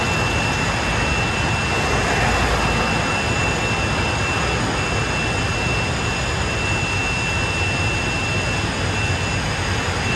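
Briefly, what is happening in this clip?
City street traffic: a steady low rumble of engines and tyres with cars passing now and then, and a thin high whine that comes and goes.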